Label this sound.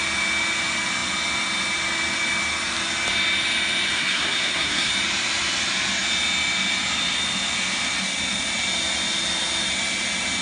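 electric motor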